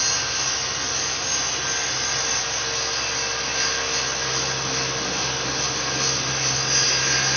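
Cotton candy machine running steadily, its spinner head motor whirring while it spins out sugar floss.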